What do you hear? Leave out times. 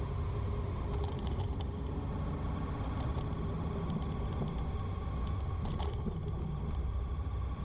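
Honda ST1300 Pan European motorcycle's V4 engine running steadily on the move, with wind and road noise, picked up at the back of the bike.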